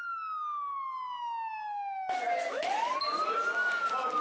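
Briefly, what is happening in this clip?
Police siren: a long falling wail.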